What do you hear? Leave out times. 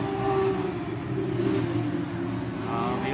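Racing engines of Formula 1 cars running around the circuit, heard as a continuous drone whose pitch rises and falls as the cars accelerate, brake and pass, with voices in the background.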